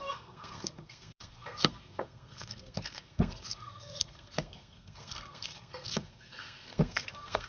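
Kitchen knife shaving and cutting into a fresh bamboo shoot on a wooden chopping board: irregular sharp cuts and knocks of the blade against the board, about one or two a second, the loudest near two seconds in, halfway through and near the end.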